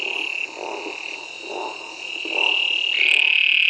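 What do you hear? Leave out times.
Toad calling.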